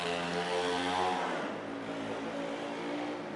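A steady engine hum with many evenly spaced tones, loudest at the start and fading away over about two seconds.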